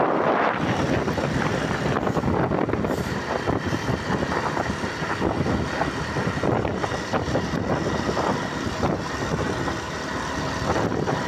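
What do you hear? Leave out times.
Wind rushing over the microphone of a moving motorcycle, mixed with engine and road noise, loud and steady.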